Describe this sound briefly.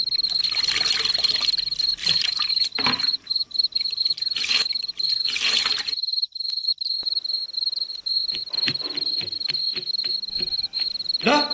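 Crickets chirping steadily with a high, even trill.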